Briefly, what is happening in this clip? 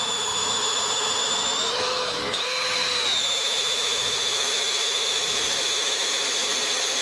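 Milwaukee 2802 cordless drill boring a 7/8-inch auger bit through a wooden board: a steady motor whine under load.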